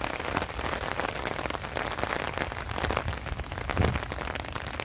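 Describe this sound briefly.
Heavy rain pouring down, a dense patter of drops striking hard surfaces.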